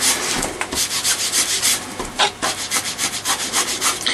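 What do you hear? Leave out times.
A small piece of cut-and-dry foam rubbed briskly back and forth over a wood-grain embossed card, skimming black ink onto the raised ridges: a faint scratchy scrubbing in quick, uneven strokes.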